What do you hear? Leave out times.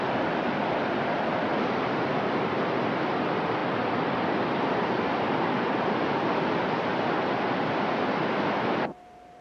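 The Dan stream, a headwater of the Jordan River, rushing over rocks in white water.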